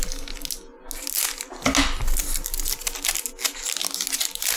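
Foil wrapper of a Bowman Chrome trading-card pack crinkling as it is handled and torn open by hand, in irregular crackles, with a soft handling bump about two seconds in.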